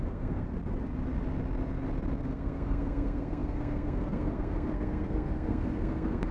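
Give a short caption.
KTM Duke 250's single-cylinder engine running at steady cruising speed.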